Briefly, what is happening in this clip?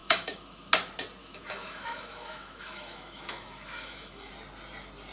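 A metal ladle stirring milk in an enamelled pot.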